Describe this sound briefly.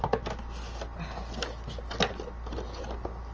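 Cardboard headphone packaging being opened by hand: the box and its inner cardboard tray sliding, scraping and tapping.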